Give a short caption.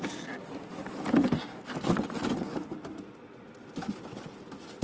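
Cardboard shipping case being handled and unpacked: knocks, scrapes and rustling as shrink-wrapped boxes are slid out and set down.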